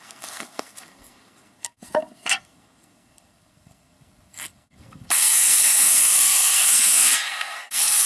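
Corded circular saw cutting through a wooden 4x4 post: it starts about five seconds in, with two loud stretches of cutting and a short pause between them. Before it come small clicks and scratches as the wood is measured with a tape measure and marked with a pencil.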